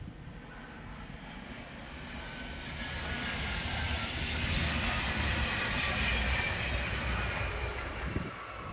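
A distant fast-moving vehicle passing: a rushing roar with a low rumble beneath it, swelling to its loudest about five and a half seconds in and then fading.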